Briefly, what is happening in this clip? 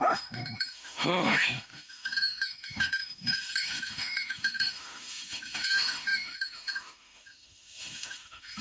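Hunting dog barking in quick runs of several sharp barks while it worries a downed wild boar.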